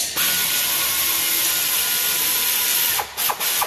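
Pneumatic wrench at a car's wheel hub, running steadily for about three seconds, then a few short clicks near the end.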